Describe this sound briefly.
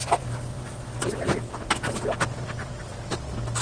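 Scattered light knocks and clicks of hands and tools working a wooden frame, over a steady low hum.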